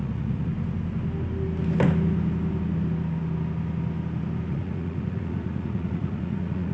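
A single sharp tap about two seconds in as a small acrylic name-badge plate is set down on the table to be pressed while its glue sets, over a steady low hum of room noise.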